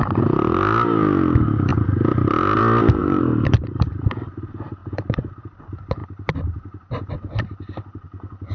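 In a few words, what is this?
motorcycle engine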